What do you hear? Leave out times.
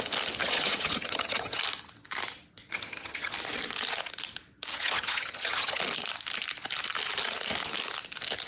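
Plastic and foil candy wrappers crinkling as packaged chocolate bars and sweets are picked up, handled and set down. The crinkling comes in bursts with short pauses between them.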